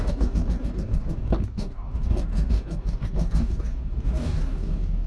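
Yak-12's radial engine running loudly just after catching on start-up, with a fast, even pulsing from the engine and propeller.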